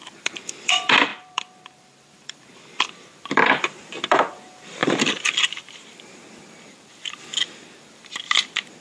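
Irregular clicks and knocks of hard plastic being handled: the battery holder and battery compartment of a toy sound train, with AA batteries in the holder.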